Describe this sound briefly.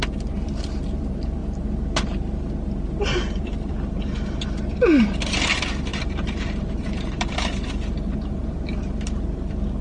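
Eating a fried mozzarella cheese stick: scattered small clicks and rustles of the foil wrapper and chewing.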